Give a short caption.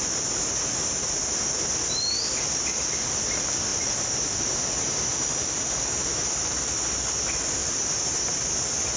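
Steady high-pitched drone of insects.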